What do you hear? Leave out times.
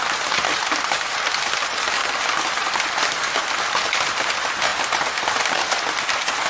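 Steady medium rain: a dense, even patter of many drops, with scattered louder single drop hits standing out.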